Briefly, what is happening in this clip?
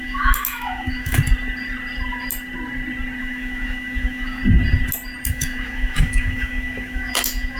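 Computer mouse clicks: about a dozen scattered single clicks, over a faint steady hum and a thin high whine.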